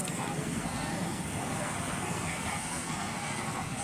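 Steady traffic noise in a slow-moving jam: car and motorcycle engines running close by, with road rumble.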